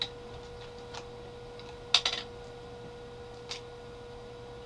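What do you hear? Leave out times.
Light plastic clicks and taps of a Transformers toy's missile launcher being handled and loaded: a handful of scattered clicks.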